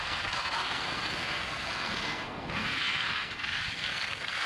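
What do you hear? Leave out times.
Wind rushing over the microphone together with the hiss and scrape of edges sliding over groomed, packed snow during a fast downhill run.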